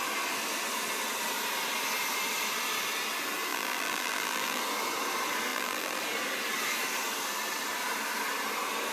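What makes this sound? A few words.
hair dryer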